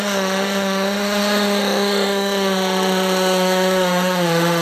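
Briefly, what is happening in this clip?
Dodge Ram pickup's turbocharged Cummins diesel engine pulling hard under full load, held at a steady high pitch.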